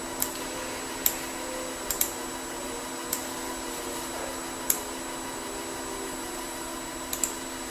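A steady hum of several fixed tones, as from a computer or recording setup. About every second or two there is a sharp mouse click.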